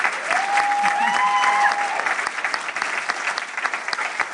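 Theatre audience applauding, a dense, steady clapping. About half a second in, one drawn-out cheer rises above it for under two seconds.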